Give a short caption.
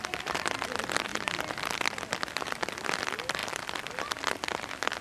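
Heavy rain falling on concrete and other hard surfaces: a dense, steady patter of drops.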